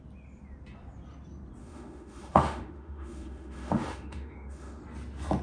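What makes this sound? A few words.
knife chopping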